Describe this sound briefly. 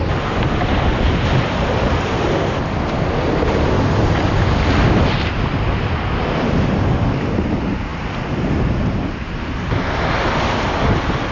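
Whitewater rapids rushing and churning around a kayak running them, with wind and water buffeting the camera's microphone. The noise swells and eases as the boat moves through the waves.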